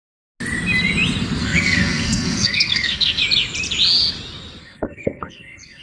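Birds chirping and trilling over a steady background hiss, starting suddenly about half a second in and fading out near the end, followed by a few faint clicks.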